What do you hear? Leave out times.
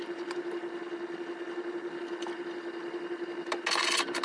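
Jeweller's saw (piercing saw) cutting sterling silver on a bench pin.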